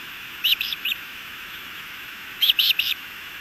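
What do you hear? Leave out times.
Osprey calling at the nest.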